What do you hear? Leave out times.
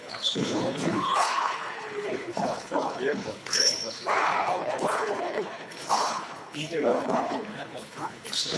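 Cricket balls bouncing on the artificial pitch and striking bats in indoor practice nets.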